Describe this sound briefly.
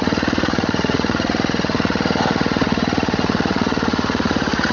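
Dirt bike engine running steadily at a low, even throttle while riding a wooded trail.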